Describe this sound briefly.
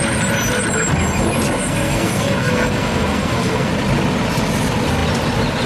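Garbage truck running, a steady, loud truck noise.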